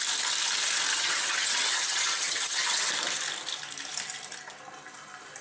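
Tap water running into a stainless steel sink, pouring over a colander of ceramic tumbling media and brass cartridge cases as a hand stirs them. The flow eases off about three and a half seconds in, leaving a few light clinks from the cases and media.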